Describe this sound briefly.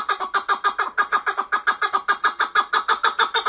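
Chukar partridge calling: a long run of repeated clucking notes that starts spaced and quieter.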